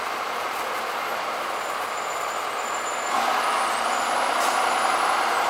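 A pickup truck's engine running as it drives slowly past, getting louder about three seconds in.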